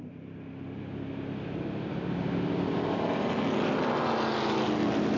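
Race car engines growing steadily louder as they approach, their pitch falling in the second half as they pass by.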